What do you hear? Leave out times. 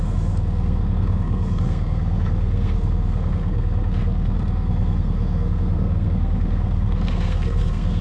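Evinrude 115 outboard motor idling steadily, a constant low engine hum with a few faint clicks over it.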